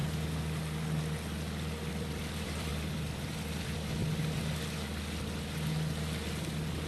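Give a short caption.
Motorboat engine running under way.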